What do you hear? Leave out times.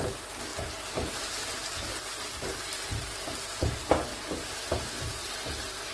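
Diced tomatoes sizzling in hot oil in a frying pan with onions and green peppers as a wooden spoon stirs them.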